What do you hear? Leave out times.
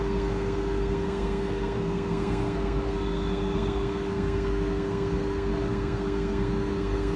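Laser cutter running as it cuts a sheet of small stickers: a steady mechanical hum with a low, even drone.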